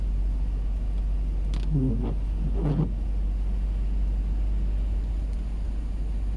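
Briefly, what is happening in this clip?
Steady deep rumble of a car's engine and tyres heard from inside the cabin while driving on a wet road.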